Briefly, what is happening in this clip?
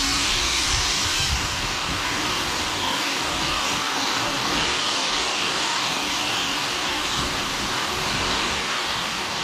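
A standing steam locomotive hissing out steam in a loud, steady hiss.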